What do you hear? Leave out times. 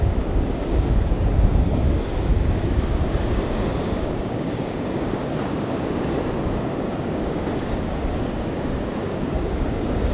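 Shallow ocean surf washing up over the sand and swirling around, a steady wash of water, with wind buffeting the microphone in irregular low gusts.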